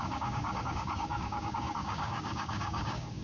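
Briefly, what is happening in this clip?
Graphite pencil hatching on drawing paper: runs of rapid, short scratching strokes, broken by a few brief pauses where the pencil lifts.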